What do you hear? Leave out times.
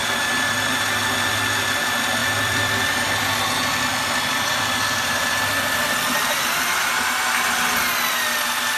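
Tube notcher's motor-driven hole saw spinning up and cutting into square tube, a loud steady whirring with a high whine.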